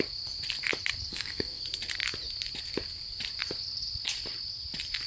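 Footsteps on a paved path, irregular soft steps with two sharper clicks, about a second in and about four seconds in. A steady high-pitched insect trill runs behind them.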